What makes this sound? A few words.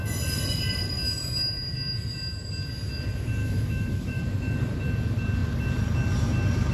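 freight train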